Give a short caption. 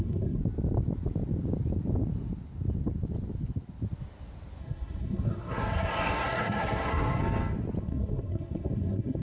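Horn of an Amtrak GE P42DC diesel locomotive sounding a series of long blasts as the train approaches, with a brief faint one between them.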